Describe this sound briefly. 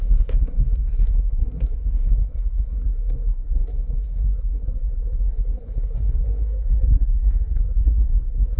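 Car driving over a rough dirt track, heard from inside the cabin: a steady low rumble of engine and tyres, with scattered light clicks and rattles.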